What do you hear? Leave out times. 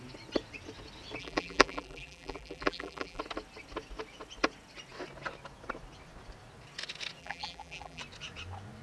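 Wild birds chirping and calling, many short high notes.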